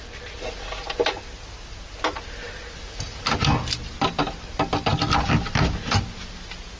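Plastic plug-in outlet tester being pulled out of a wall receptacle and handled against the cover plate. A few scattered clicks, then a flurry of clicks and knocks in the middle.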